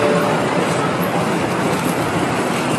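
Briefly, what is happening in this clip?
Steady city street noise: road traffic and a crowd of pedestrians, an even rumble with no single event standing out.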